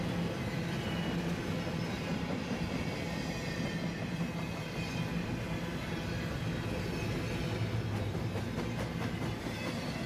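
BNSF double-stack intermodal freight train rolling steadily past, its wheels running over the rails with faint high squealing tones. A quick run of clicks from the wheels crossing the rail joints comes near the end.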